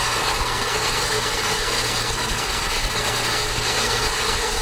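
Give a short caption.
Turbocharged Toyota Avanza driving at highway speed: a steady mix of engine, tyre and wind noise, with a thin high whistle above it.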